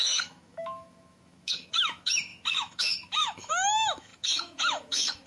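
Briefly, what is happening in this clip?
WhatsApp voice messages playing back one after another through a phone.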